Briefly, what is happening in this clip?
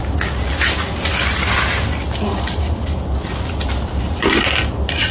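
Thin plastic nursery pot being handled as a foxglove's root ball is worked out of it: soft scraping and rustling of plastic, roots and soil.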